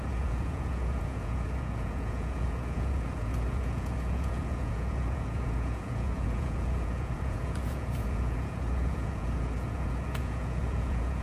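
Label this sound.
ship engine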